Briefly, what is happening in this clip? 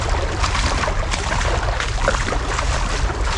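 A person wading upstream through a shallow creek: water splashing and sloshing with each step, with wind noise on the microphone.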